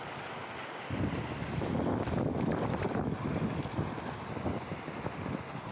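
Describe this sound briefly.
Rushing, splashing water with wind buffeting the microphone.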